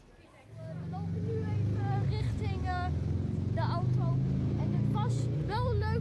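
A vehicle engine running close by, a steady low hum that starts about half a second in and stays loud, with voices over it.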